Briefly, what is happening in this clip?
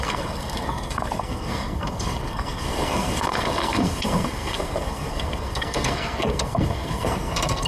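Water lapping against a small boat, with a string of short splashes and knocks as a hooked squid is drawn to the surface and scooped into a landing net.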